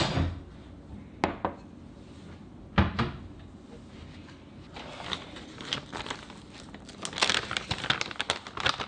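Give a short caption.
Kitchen handling sounds while making tea. First come a few sharp knocks of a ceramic mug and other things set down on a stone counter.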